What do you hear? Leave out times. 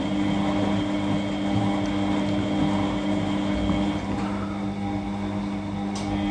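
Front-loading washing machines running in their main wash: a steady motor hum with two low held tones.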